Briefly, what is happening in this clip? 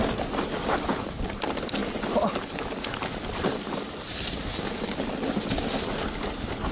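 Wind buffeting the microphone over the rumble of knobby mountain-bike tyres rolling down a dry dirt singletrack, with scattered short knocks and rattles from the bike over roots and stones.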